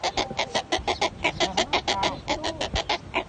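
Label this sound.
bird chicks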